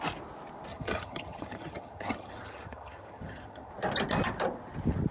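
Driver's door of a 1982 Ford F-150 pickup being opened: a loud clunk of the latch and handle about three and a half seconds in, then a short falling creak as the door swings open near the end.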